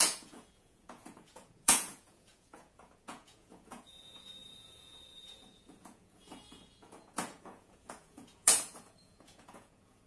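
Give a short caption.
Plastic snap-fit locks of an LED TV's back cover popping loose as the cover edge is pried up: four sharp snaps, with lighter plastic clicks and creaks between.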